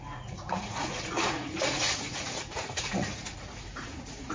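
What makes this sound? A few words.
wild boar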